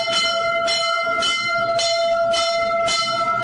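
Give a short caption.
Hindu temple bells ringing during aarti, struck rapidly and continuously over a steady ringing tone.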